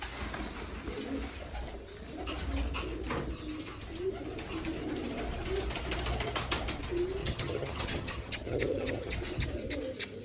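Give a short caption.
A flock of domestic pigeons cooing in a loft.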